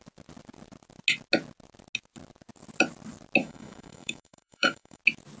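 About eight sharp, light clicks at irregular intervals: small metal hand tools tapping and scraping on a phone motherboard while its broken USB-C port pads are cleaned for soldering.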